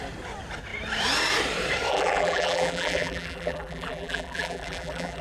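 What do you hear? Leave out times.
Electric motor of a brushless 6S RC car (Arrma Talion) whining up and down in pitch as it is driven hard, with a rush of tyre noise.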